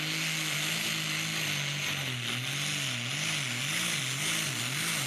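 Super stock pulling tractor's turbocharged diesel engine running hard under load. Its pitch holds steady at first, then from about one and a half seconds in it swings up and down about twice a second.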